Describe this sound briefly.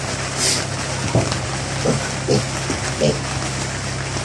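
Piglets grunting and giving short squeals as they are grabbed and one is lifted out of the pen.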